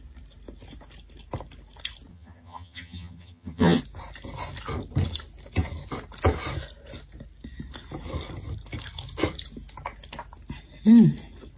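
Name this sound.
chewing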